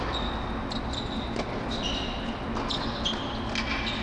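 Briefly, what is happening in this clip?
A tennis point.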